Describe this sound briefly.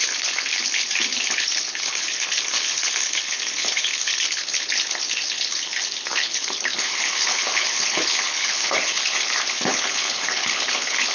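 Chicken pieces sizzling as they fry in oil in a metal wok.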